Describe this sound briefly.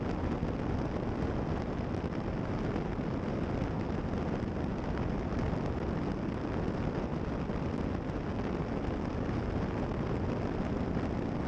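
Steady roar of a Cessna 340 in cruise-climb: rushing airflow mixed with the drone of its twin turbocharged six-cylinder piston engines, heard from the tail with wind buffeting the microphone. The sound is a deep, even rumble that does not change.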